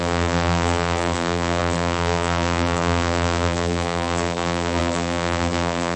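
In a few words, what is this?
background noise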